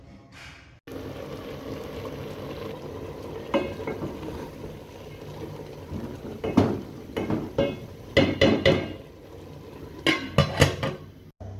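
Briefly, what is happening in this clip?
A metal utensil clanks and scrapes against an aluminium cooking pot in irregular knocks while cooked chana dal and chicken are stirred and mashed.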